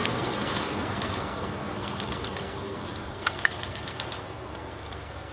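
A motor vehicle's engine running on the road close by, fading as it moves away. Two short, sharp sounds come close together about three and a half seconds in.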